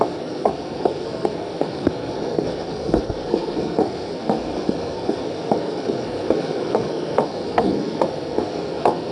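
Marker pen tapping dots onto a whiteboard: short sharp ticks about two or three a second, over a steady hiss.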